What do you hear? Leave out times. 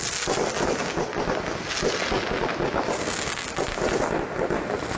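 Fireworks display: a dense, unbroken barrage of bangs and crackling as aerial shells burst and launch one after another.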